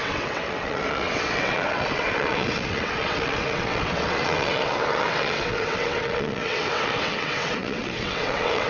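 Jet airliner engines running on the apron: a loud, steady roar with a held whine, and wind rumble on the microphone.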